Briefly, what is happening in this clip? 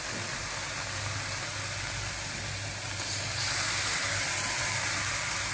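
Meat and bok choy stir-frying in a stainless steel wok, sizzling steadily as a metal spatula stirs and scrapes them.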